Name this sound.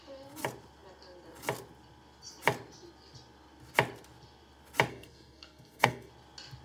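knife chopping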